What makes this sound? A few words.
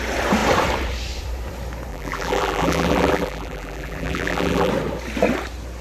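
waves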